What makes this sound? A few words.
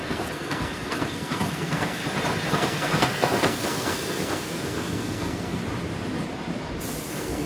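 steam train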